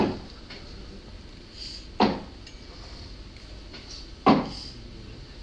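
Four sharp knocks: two in quick succession at the start, then single ones about two seconds apart.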